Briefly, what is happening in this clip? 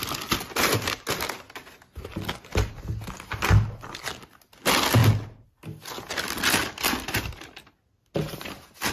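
Tissue paper rustling and crinkling in a cardboard shoebox, with dull thuds from the box and the sneakers being handled.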